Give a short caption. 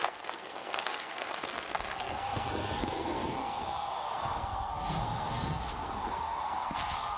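Tesla Cybertruck moving off slowly with a heavy trailer over packed snow.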